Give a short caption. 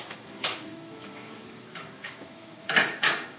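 A toddler banging a hard toy on a small children's table.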